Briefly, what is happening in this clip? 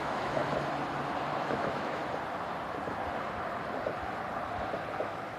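Steady road and wind noise from vehicles driving along a freeway, a continuous rushing with no voices, played from the soundtrack of a news clip.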